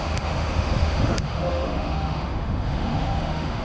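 Road traffic passing, a steady rumble and hiss of vehicles, with two brief sharp clicks about half a second and one and a half seconds in.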